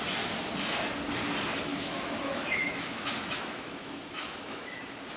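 Intermodal freight train wagons rolling past, wheels clacking over the rail joints, with a few short wheel squeals; the sound fades as the last wagon goes by.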